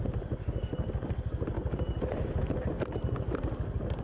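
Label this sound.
motorcycle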